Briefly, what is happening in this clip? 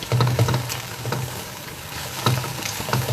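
Beaten eggs sizzling in hot oil in a wok while a spatula stirs and scrapes them.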